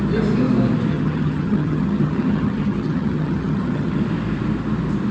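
Steady low hum and rumble of background noise, unchanging throughout.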